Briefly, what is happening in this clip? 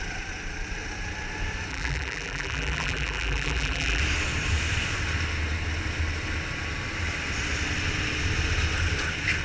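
Go-kart engine heard from onboard, its pitch rising and falling as the kart accelerates out of and slows into corners, over a steady low rumble of wind on the microphone.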